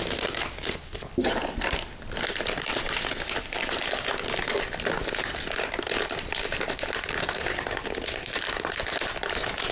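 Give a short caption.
Thin clear plastic parts bag crinkling as hands work it open.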